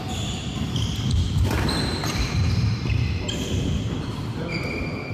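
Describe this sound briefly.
Badminton doubles rally on wooden indoor courts: court shoes squeak repeatedly as the players move, with a few sharp racket strikes on a nylon shuttlecock.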